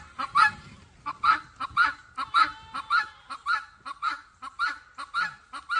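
Helmeted guineafowl calling over and over, a harsh, evenly paced call about twice a second.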